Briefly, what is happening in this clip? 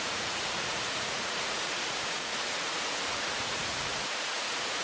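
Small waterfall pouring down a rock chute into a plunge pool, heard close to the falling water: a steady, loud rush of water.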